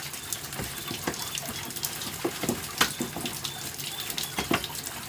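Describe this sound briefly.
Water pouring steadily from a pipe and splashing onto a plastic barrel lid.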